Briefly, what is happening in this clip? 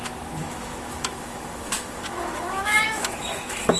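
Male cockatiel calling.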